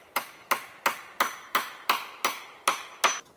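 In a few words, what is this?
hammer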